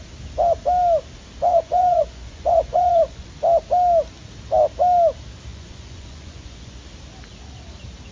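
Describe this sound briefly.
Spotted dove cooing.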